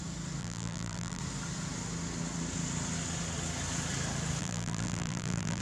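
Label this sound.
vehicle engine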